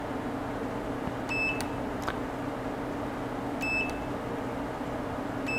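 Relife spot welder beeping faintly, three short high beeps about two seconds apart. Each beep signals that a spot weld has gone through, joining the tag-on flex to the battery cell.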